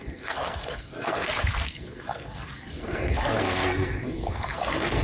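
Water splashing and trickling as a fish is scooped up in a landing net in shallow water and the net is lifted, water running out through the mesh; the splashing swells about three seconds in.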